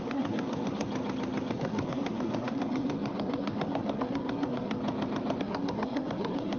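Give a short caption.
A narrowboat's air-cooled Lister diesel engine running steadily under way, with a fast, even beat.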